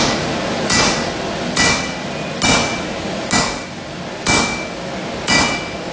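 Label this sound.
hammer on anvil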